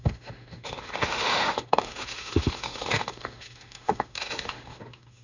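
Hands rummaging through a cardboard box of costume jewelry: metal pieces clinking and rattling against each other, with rustling and scattered sharp clicks, the rustling densest about a second in.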